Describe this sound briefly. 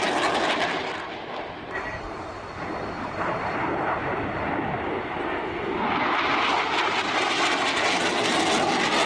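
SEPECAT Jaguar jet's twin Adour turbofan engines heard as the jet passes and manoeuvres in a display.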